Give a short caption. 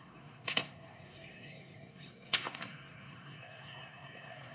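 Small tools and parts clicking and clattering on a repair bench.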